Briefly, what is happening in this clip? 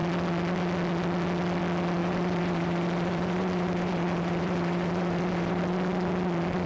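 Walkera QR X350 Pro quadcopter's brushless motors and propellers humming steadily in flight, heard from its onboard camera, the pitch shifting slightly now and then.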